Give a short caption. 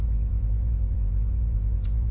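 Steady low electrical hum with a stack of overtones, typical of mains hum picked up by a computer's recording setup.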